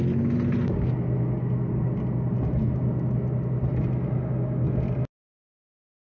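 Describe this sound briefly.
A car engine revving.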